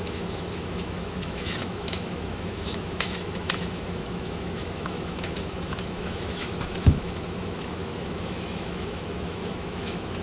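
Tarot cards being shuffled and handled by hand, with light scattered card clicks and snaps over a steady low hum. One short soft thump about seven seconds in.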